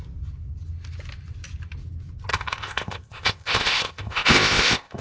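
A cordless 1/4-inch hex impact driver (Milwaukee M18 Fuel) driving screws through a garage door opener safety-sensor bracket, running in several short bursts of about half a second each in the second half. Before that come faint clicks from handling the screw and bracket.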